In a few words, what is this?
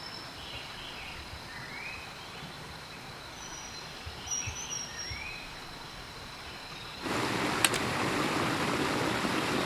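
stream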